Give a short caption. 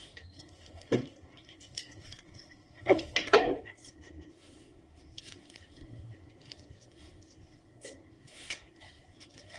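Scattered clicks and knocks from a dog moving about a kennel and nosing the floor for a treat.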